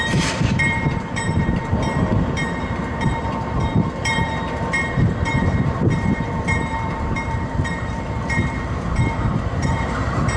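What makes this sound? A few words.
diesel locomotive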